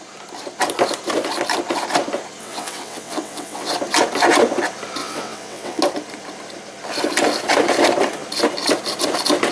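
Thin mechanics wire scraping and rubbing in uneven spells as it is pushed through the clogged water tube of a coffee maker's heating element, with a few light clicks. The clog stops the coffee maker from filling.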